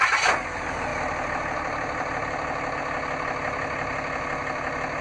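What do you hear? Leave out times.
A 2015 Ram 2500's 6.7-liter Cummins inline-six turbo diesel starting by remote start.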